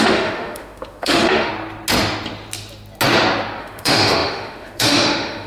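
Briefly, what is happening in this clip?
Long steel sword blade chopping into a wooden stick clamped in a vise.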